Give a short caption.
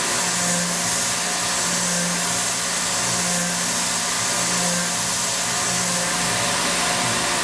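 CNC milling machine running a small end mill through aluminum, with a steady spindle whine and cutting noise under an even hiss from the coolant nozzle.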